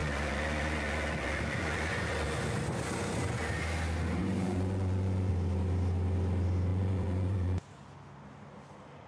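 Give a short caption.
Camper van engine running on the move.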